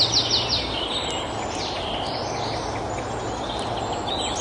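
A bird calling in a quick run of about five high notes, once at the start and again near the end, over steady outdoor background noise.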